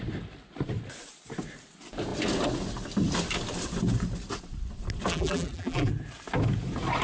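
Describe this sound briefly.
Footsteps of a hiker walking a portage trail, an uneven series of thuds and crunches with some rustling.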